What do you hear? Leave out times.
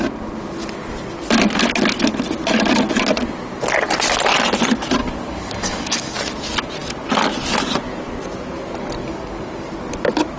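Irregular clicks, knocks and rattles of a Singer Featherweight 221 sewing machine being packed into its carrying case, with the power cord and the case lid handled.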